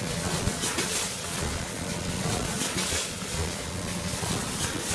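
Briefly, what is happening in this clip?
Rotary given-bag pouch packaging machine running, with a steady mechanical hum.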